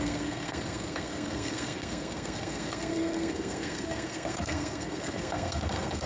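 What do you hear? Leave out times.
Marinated chicken pieces sizzling as they sear in hot oil in a pan.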